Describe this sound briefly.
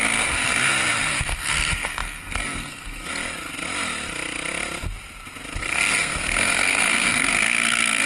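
Motocross dirt bike engine revving hard and easing off over and over as the throttle is worked around the track, its pitch rising and falling with each pull, over heavy wind buffeting on the microphone.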